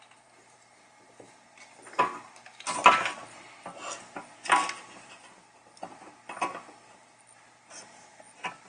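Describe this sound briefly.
Pinball chime box parts being handled and fitted together: irregular metallic clinks and knocks of the sheet-metal bracket and coils on a wooden table, a few sharper and louder than the rest, with quiet rubbing between.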